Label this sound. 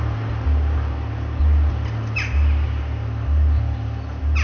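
squawk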